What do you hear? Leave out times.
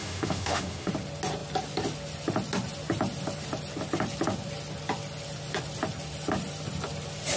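Beef strips and sliced bell peppers sizzling in a frying pan while a wooden spatula stirs them, knocking and scraping against the pan again and again.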